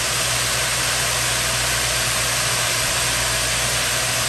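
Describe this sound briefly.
Broccoli, Brussels sprouts and onions sizzling and steaming in a hot skillet: a steady hiss.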